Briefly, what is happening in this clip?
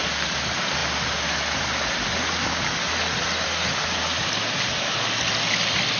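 Steady rush of water along the hull of a small aluminium boat moving across the water, with a few faint ticks.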